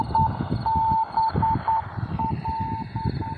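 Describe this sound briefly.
Shortwave Morse beacon on 5156 kHz received in USB on a Tecsun PL-680 portable, heard through its speaker: a single pitched tone keyed over and over, sending the channel marker letter "L" in an unbroken loop.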